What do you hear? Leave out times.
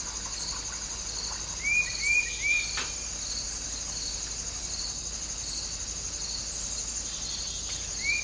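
Crickets chirring steadily in a regular pulse.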